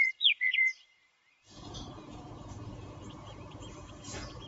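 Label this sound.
bird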